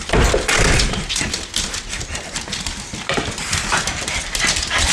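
Several small dogs' claws clicking and tapping on a wooden floor as they mill about, with a louder thump about a third of a second in.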